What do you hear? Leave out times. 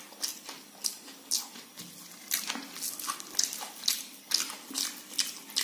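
Close-up eating sounds.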